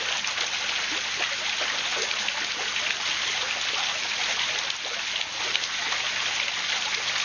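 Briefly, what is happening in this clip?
Running water splashing and trickling steadily. Its tone shifts abruptly a few times.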